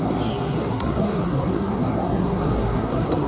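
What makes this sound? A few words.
ambient noise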